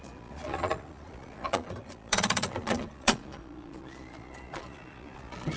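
Brass AEG controller on a heritage tram being turned by hand, clicking and ratcheting from notch to notch: single clicks at about a half and one and a half seconds in, a quick run of clicks about two seconds in, and two more soon after. A fainter steady hum with a thin whine follows.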